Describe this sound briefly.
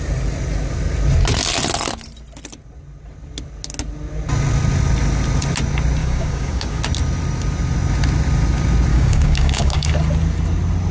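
A car tyre rolling slowly over small plastic objects (a row of plastic clothes pegs, a toy candy dispenser, plastic toy guns), cracking and snapping them, with many sharp plastic snaps and clicks over the low rumble of the car.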